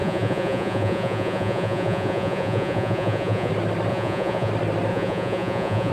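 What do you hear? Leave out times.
Mobile rice mill running while milling palay: a steady engine hum with the dense rush of the hulling and milling machinery.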